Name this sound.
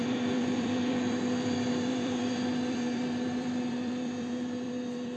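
CNC router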